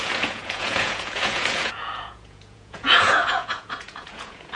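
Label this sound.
plastic bag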